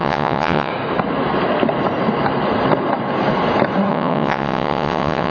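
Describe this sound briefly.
Steady rushing noise with a few scattered faint clicks and short low hums.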